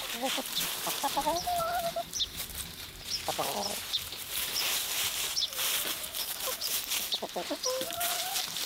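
Chickens clucking quietly, short calls in small clusters scattered through.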